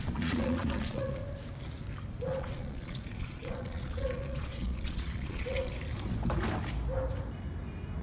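Water trickling out through the small holes punched in the cap of a plastic cooking-oil bottle used as a homemade watering can, with several short low notes and a few knocks along the way.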